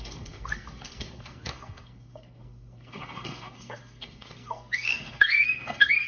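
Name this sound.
dog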